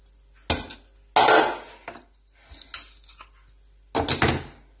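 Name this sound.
blender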